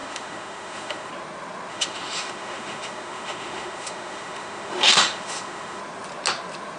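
A window-track rail being handled and pressed into place along a wooden window frame: scattered light clicks and taps, a louder knock about five seconds in, and a sharp click a moment later.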